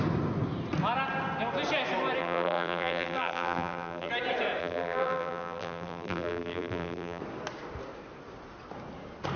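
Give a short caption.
Players' voices shouting and calling over one another in a large indoor sports hall, with thuds of a football being kicked on the turf.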